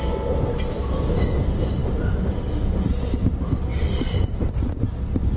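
Running noise inside the passenger car of a JR 651 series electric train under way: a steady low rumble with a high wheel squeal about two and a half to three and a half seconds in. The last notes of the four-note announcement chime fade away at the very start.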